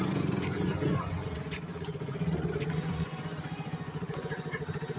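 Motorcycle engine running at low speed on a rough dirt track, a steady drone that eases off over the first couple of seconds and then holds, with a few light clicks.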